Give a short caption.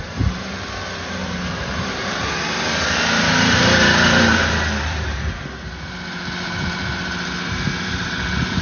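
1991 Mitsubishi Minicab kei truck's small three-cylinder engine: the truck drives up.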